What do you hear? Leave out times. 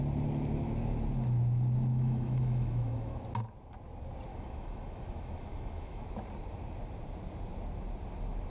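City street traffic.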